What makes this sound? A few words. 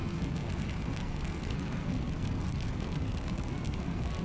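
car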